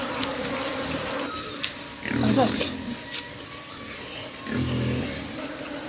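Two short, low-pitched vocal sounds, about two and a half seconds apart: the first rises and wavers, the second is held briefly. Between them only a faint background.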